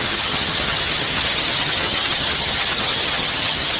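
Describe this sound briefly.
Supercharged Top Fuel nitromethane V8 running on its warm-up stand, so loud that the recording is overloaded into a steady, hiss-like noise.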